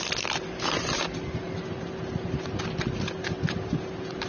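Tarot cards being riffle-shuffled: two quick riffles in the first second or so. Then scattered light clicks of the cards as they are hand-shuffled and squared.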